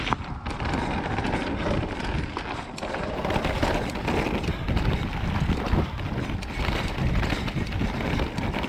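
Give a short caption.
Wind buffeting an action camera's microphone and the tyres of a Commencal Meta Power 29 electric mountain bike rolling fast over a rough dirt trail, with frequent knocks and rattles from the bike on the descent.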